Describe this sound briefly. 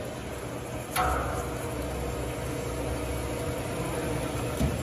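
FMB Titan GV metal-cutting band saw with a steady machine hum and low rumble.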